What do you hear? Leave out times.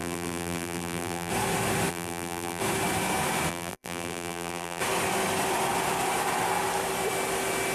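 Mori Seiki NT1000/SZM CNC turning and milling center running under power, a steady machine hum with several held tones.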